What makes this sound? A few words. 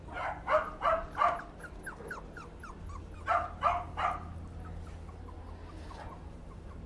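puppy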